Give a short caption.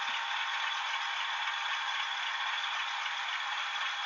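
Several OO gauge DCC sound-fitted diesel locomotive models (Class 37, 50 and 66) ticking over together through their small onboard speakers: a thin, steady engine sound with no bass.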